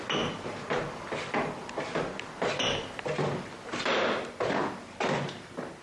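Footsteps thudding up a staircase, roughly two heavy steps a second, with the loudest step a little after the middle.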